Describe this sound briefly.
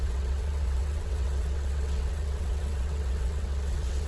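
Mitsubishi Fuso Canter truck's diesel engine idling.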